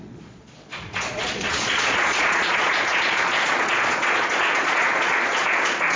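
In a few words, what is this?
applause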